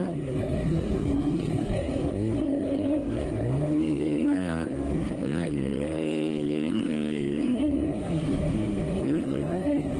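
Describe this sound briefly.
Motocross bike engine heard close from an onboard camera at racing pace, its revs rising and falling over and over as the rider accelerates, shifts gear and backs off.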